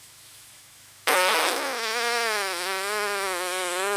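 Lips buzzing as air from puffed-out cheeks is pushed slowly through a small opening at the centre of the lips: one sustained, fart-like buzz lasting about three seconds, starting about a second in, its pitch dipping slightly and then holding steady. It is a circular-breathing exercise: the cheeks keep the buzz going while a breath is drawn in through the nose.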